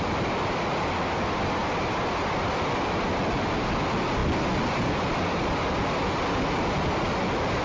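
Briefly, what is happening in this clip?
Steady wind rushing over the camera microphone of a motorcycle at road speed, with the Honda CBR250R's engine running faintly underneath.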